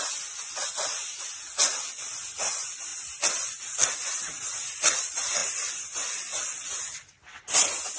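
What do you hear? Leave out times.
Preval aerosol paint sprayer hissing as it sprays paint.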